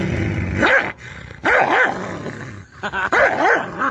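Rottweiler growling low, then giving about five short barks that rise and fall in pitch, in quick runs: a warning while guarding the piece of pipe it is chewing from a poking stick.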